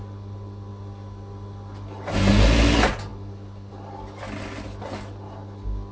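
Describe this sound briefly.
Industrial sewing machine stitching in short runs.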